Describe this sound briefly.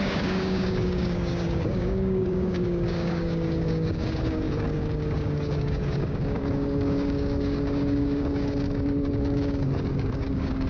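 Yamaha MT-09's three-cylinder engine heard from on board under way.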